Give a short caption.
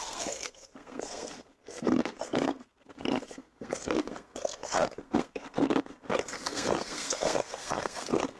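Hard ice being bitten and chewed close to the microphone: a fast, dense run of loud crunches and cracks.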